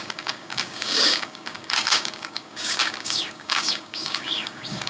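Plastic 3x3 Rubik's cube being turned by hand: irregular clicks and scrapes as the layers are twisted.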